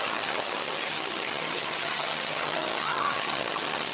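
Steady outdoor background hiss with a short chirp-like call about three seconds in.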